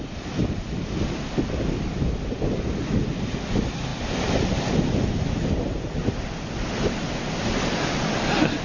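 Rough surf breaking and foaming waves washing up a pebbly beach, with strong wind buffeting the microphone in uneven gusts.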